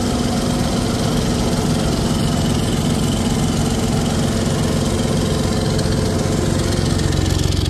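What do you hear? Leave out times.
Mercedes-Benz OM926LA 7.2-litre turbocharged inline-six diesel idling steadily during a test run, out of the truck.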